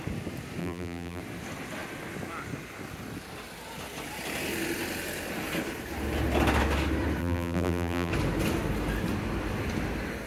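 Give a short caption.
Busy street sounds.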